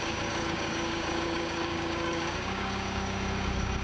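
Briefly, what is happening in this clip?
JCB backhoe loader's diesel engine running steadily while the backhoe arm lifts a water main pipe.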